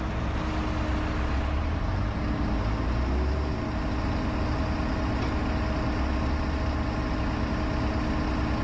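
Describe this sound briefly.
Tadano ATF 180G-5 all-terrain crane's diesel engine running steadily at idle, heard close beside the carrier, with a steady hum over the low rumble.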